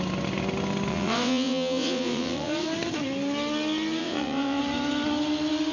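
Drag-racing motorcycle engine running hard down the strip. A steady note for about two seconds, then a sharp rise and a run of climbing pitch broken by sudden drops at each of several upshifts.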